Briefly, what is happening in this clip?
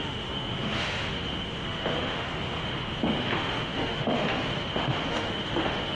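A faint, steady high-pitched tone that holds throughout.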